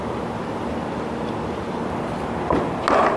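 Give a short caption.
Wooden armrest of a child's rocking chair being knocked down into place on its glued spindles.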